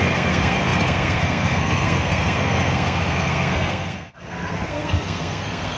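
A Hino AK8 bus's diesel engine running steadily at road speed, heard from the cab, under heavy rain and tyre noise on the wet road. The sound cuts out abruptly about four seconds in, then the same steady drive noise resumes slightly quieter.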